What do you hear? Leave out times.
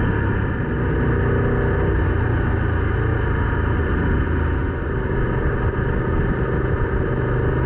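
BMW GS adventure motorcycle's boxer-twin engine running at a steady speed while riding along a gravel road.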